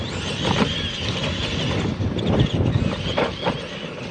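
Radio-controlled Clodbuster-based retro monster trucks racing down a dirt track, a steady drive noise with a few short sharp knocks.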